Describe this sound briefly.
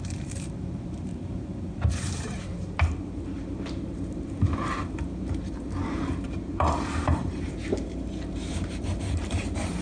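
Kitchen knife filleting a whole morwong on a wooden chopping board: quiet scraping and cutting through the fish, broken by a few sharp knocks.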